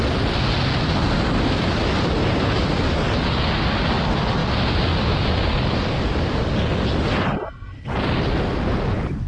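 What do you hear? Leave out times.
Heavy wind buffeting on an action camera's microphone from skiing straight down at about 50 to 70 km/h, a loud, constant rushing noise.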